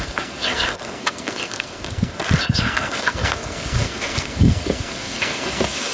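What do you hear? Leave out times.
Footsteps in deep snow and camera handling: scattered, irregular soft thumps and crunches with short clicks.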